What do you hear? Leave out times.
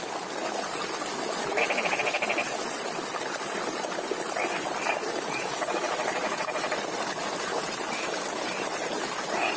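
Frogs calling from flooded rice paddies.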